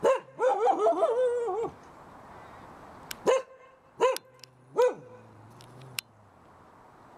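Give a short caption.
Dog alarm-barking in short bouts: single barks and quick runs of yelping barks, five bouts with pauses between.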